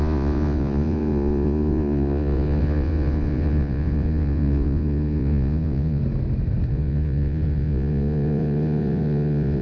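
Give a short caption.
Sport motorcycle engine at full track pace, picked up by a camera on the bike's tail: the revs rise and fall as the rider works the throttle and gears through the corners.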